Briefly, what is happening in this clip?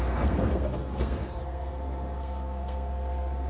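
Yokohama Municipal Subway 3000A car with a Mitsubishi GTO-VVVF inverter, standing with a steady electrical hum under several fixed tones.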